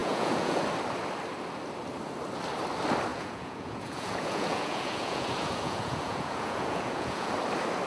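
Ocean waves washing, a steady rushing noise that swells once about three seconds in.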